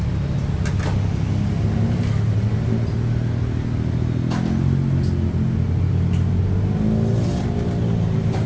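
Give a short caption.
Street traffic: a motor vehicle's engine running close by, its low hum rising and falling slightly in pitch, with scattered clinks of dishes and utensils.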